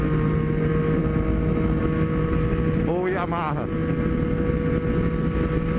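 Triumph 765 cc three-cylinder motorcycle engine running steadily at highway cruising speed, about 110 km/h in fifth gear, with wind rushing over the microphone.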